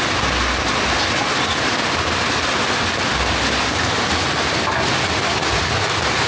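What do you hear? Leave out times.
A steady hiss that sounds like rain.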